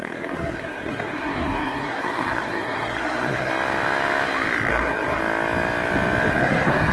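Honda XR125's single-cylinder four-stroke engine pulling under way, its note slowly rising in pitch as the bike gathers speed and then holding steady, with wind noise on the microphone.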